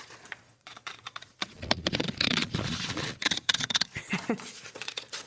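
Scissors snipping through a sheet of paper, a quick run of crisp cuts with the paper rustling, louder after about two seconds.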